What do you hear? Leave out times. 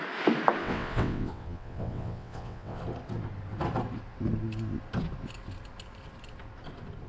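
Clamps and a wooden batten handled on a fiberglass-and-foam bulkhead while it is adjusted plumb.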